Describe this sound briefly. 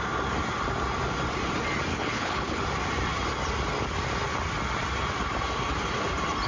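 Steady noise of a small vehicle engine running while moving along, mixed with wind on the microphone.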